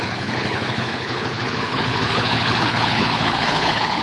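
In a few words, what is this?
truck engine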